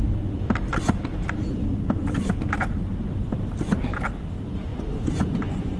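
Hand-operated vacuum oil extractor being pumped, about a dozen short, unevenly spaced strokes of its plunger. The pumping builds vacuum in the reservoir to suck used engine oil up out of the engine from the top.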